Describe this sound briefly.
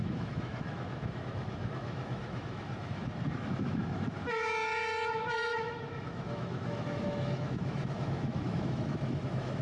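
Twin WDM3A diesel locomotives hauling an express train as it approaches: a steady low engine-and-rail rumble that grows louder as the train nears.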